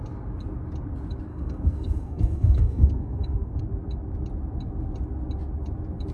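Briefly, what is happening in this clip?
Inside the cabin of a 2025 Toyota Camry LE hybrid: steady road and tyre rumble.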